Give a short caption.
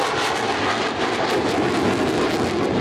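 USAF Thunderbirds F-16 jet fighter making a low pass, its jet engine noise loud and steady with a crackling edge.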